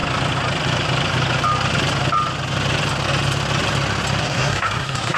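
John Deere 55 HP tractor's diesel engine running steadily at idle close by, with a few short high-pitched beeps over it.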